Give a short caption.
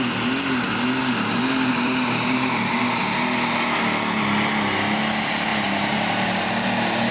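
Pro stock pulling tractor's turbocharged diesel engine at full throttle under the load of the sled. Its pitch wavers up and down as the revs surge.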